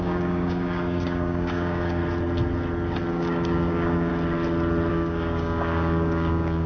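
An engine running steadily at an even, unchanging pitch.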